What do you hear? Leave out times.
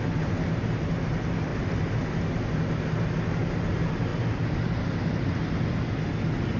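V8 engines of NASCAR stock cars, the No. 52 car among them, idling steadily and loudly with no revving.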